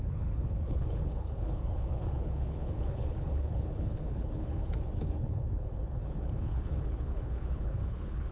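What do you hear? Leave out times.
City street traffic with a steady rumble of passing vehicles, broken by a few short sharp clicks and knocks.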